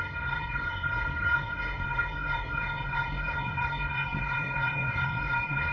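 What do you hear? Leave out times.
Railroad grade-crossing warning bell ringing continuously in rapid, even strokes, over a steady low hum.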